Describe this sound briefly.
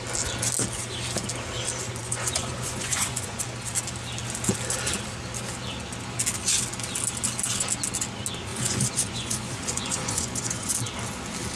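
A pet turtle's claws and shell scraping and clicking on rocks and rustling in dry grass as it climbs, in irregular small clicks and scrapes with a few sharper knocks.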